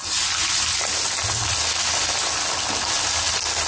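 Bread-crumb-coated kheel (puffed rice) snacks deep-frying in hot oil in a kadhai: a steady sizzle of bubbling oil that swells just after the batch goes in, with a few faint crackles.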